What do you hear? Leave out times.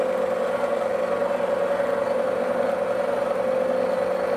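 Bridgeport milling machine running with a face mill taking a light skim cut across a mild steel plate.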